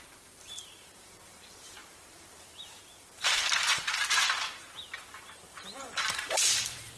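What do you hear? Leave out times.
Small birds chirping repeatedly in a garden, with scattered sharp clicks.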